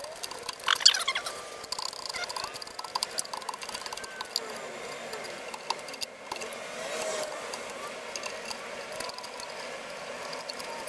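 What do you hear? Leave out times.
Knife blade scraping and prying dry bark off a wood burl: an irregular run of small scratches, crackles and clicks.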